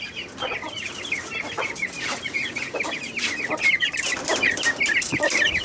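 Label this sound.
chicks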